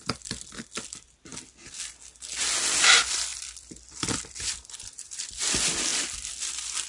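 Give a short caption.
Small woodcarving knife cutting into a woodblock: a run of short scratchy strokes of the blade on the wood.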